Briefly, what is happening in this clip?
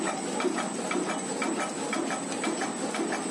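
High-speed pouch making machine running, a steady mechanical clatter of rapid rhythmic clicking, with a thin steady high-pitched tone above it.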